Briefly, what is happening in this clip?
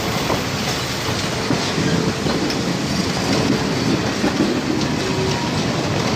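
Indian Railways passenger coaches rolling past at close range, a steady rumble with the wheels clattering over the rails.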